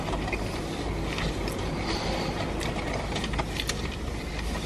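Steady low rumble and hiss inside a car's cabin with the engine running, with a few faint small clicks over it.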